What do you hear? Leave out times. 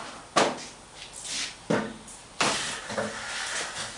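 A wooden 2x4 deck frame knocking and scraping as it is lifted off sawhorses and tipped upright on end. There are four sharp wooden knocks, with rubbing and shuffling between them.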